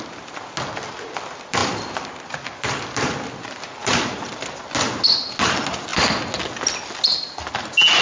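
Basketball bouncing on an indoor hardwood court in about a dozen irregular thuds during play, with brief high sneaker squeaks on the floor.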